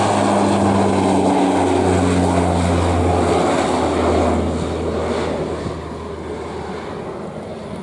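CASA CN-235's two General Electric CT7 turboprops and propellers droning as the aircraft passes low by. The hum drops in pitch a little over a second in as it goes past, then fades as it flies away.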